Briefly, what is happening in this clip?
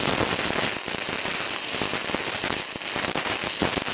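Gasless flux-core MIG welding arc on 6 mm steel, E71T-GS wire fed from a small NB-200 Tenya inverter welder.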